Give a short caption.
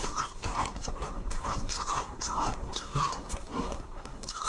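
Close-miked crunching and chewing of packed shaved ice, bitten off in chunks: a dense, continuous run of crisp crunches.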